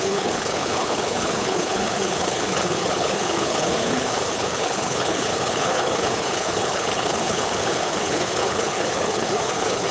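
Several of the Dornier Do X model's 10 cc OS glow engines running together on the ground, a loud, dense, steady drone that dies away at the very end.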